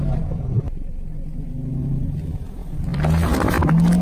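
A car engine running at low speed as the tyre creeps forward. About three seconds in comes a loud burst of crackling and crunching as the tyre presses onto aluminium drink cans.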